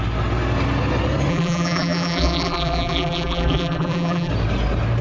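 Concrete mixer truck's diesel engine running as it drives along the road, its engine note shifting up and down. A bird chirps a quick run of notes about two seconds in.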